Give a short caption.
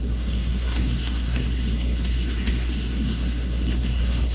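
OO gauge model tank locomotive running along the track with a goods van.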